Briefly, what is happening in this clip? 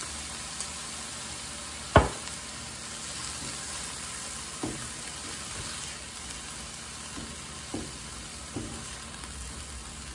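Cauliflower fried rice and vegetables sizzling steadily in a frying pan while being stirred with a silicone spatula.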